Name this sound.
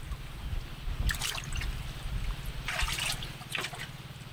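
water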